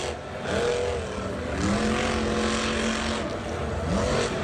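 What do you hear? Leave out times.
Black Pearl monster truck's supercharged V8 engine revving hard again and again, its pitch climbing and dropping.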